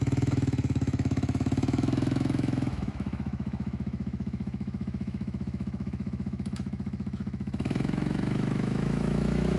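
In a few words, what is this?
ATV engine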